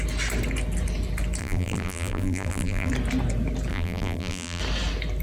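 Domestic medium hair cat eating wet tuna from a small can: a rapid run of faint, wet licking and chewing clicks, with a short breathy puff about four seconds in.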